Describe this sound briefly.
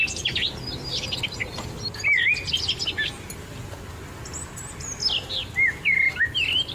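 Small birds singing.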